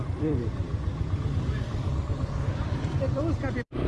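Motorcycle engine idling with a steady low rumble, with brief snatches of a man's voice over it. The sound breaks off abruptly near the end.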